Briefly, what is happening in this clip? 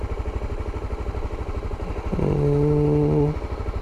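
Motorcycle engine idling with a steady, even pulse while the bike stands still.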